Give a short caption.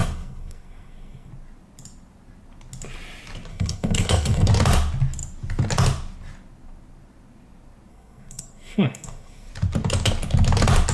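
Typing on a computer keyboard in three bursts of rapid keystrokes.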